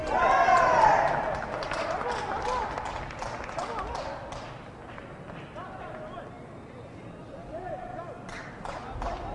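Excited male voices shouting as a goal goes in, loudest about half a second in and then dying down, with a run of short sharp knocks through the first half and a few more near the end.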